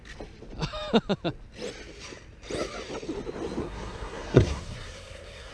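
Arrma Notorious 6S RC stunt truck landing with a hard thump, then its brushless motor whining in short throttle bursts that sweep up and down in pitch. A second loud thump comes about four and a half seconds in, followed by a whine that slowly falls in pitch as the wheels spin down with the truck in the air.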